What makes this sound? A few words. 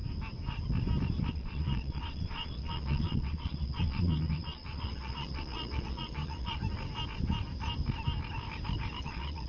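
animal chorus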